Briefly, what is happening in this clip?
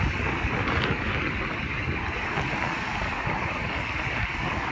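Wind buffeting the microphone: a steady, loud rushing rumble.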